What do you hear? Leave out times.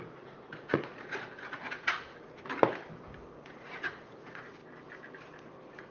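Handling noise from gloved hands working a knot in heavy 800 lb monofilament leader.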